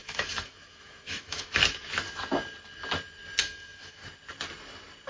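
Felt-tip marker drawing lines along the edge of a paper pattern, in short scratching strokes mixed with the rustle of pattern paper being shifted under the hands.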